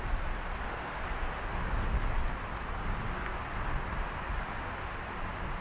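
Steady outdoor city ambience: a constant wash of distant road traffic, with wind rumbling on the microphone.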